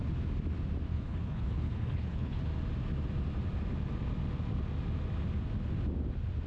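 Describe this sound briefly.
Steady wind rushing over the microphone of a BMW F900XR motorcycle riding at about 105 km/h on a wet road, with the engine and tyres running underneath.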